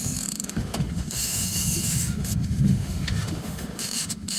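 A 70 hp outboard motor running steadily, with wind gusting on the microphone.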